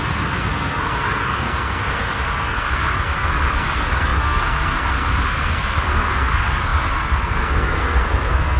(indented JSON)
{
  "title": "ratingen, autobahn A52. höhe kaiserswerther str",
  "description": "verkehrsgeräusche der A52, nachmittags\nfrühjahr 2007\nsoundmap nrw:\nsocial ambiences/ listen to the people - in & outdoor nearfield recordings",
  "latitude": "51.30",
  "longitude": "6.81",
  "altitude": "45",
  "timezone": "GMT+1"
}